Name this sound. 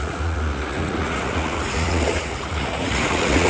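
sea waves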